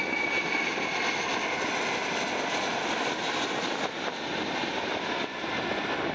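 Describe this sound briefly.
Fokker 100 airliner on final approach passing overhead: the whine and rush of its Rolls-Royce Tay turbofan engines.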